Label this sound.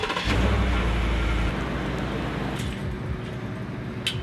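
truck engine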